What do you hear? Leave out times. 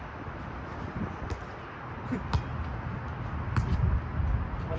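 Volleyball hit back and forth in a pepper drill.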